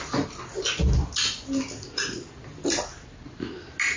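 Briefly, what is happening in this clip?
Eating sounds of fufu with slimy ogbono (draw) soup eaten by hand: scattered wet lip smacks, clicks and chewing.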